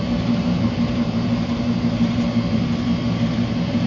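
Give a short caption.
A steady low mechanical hum made of several steady tones.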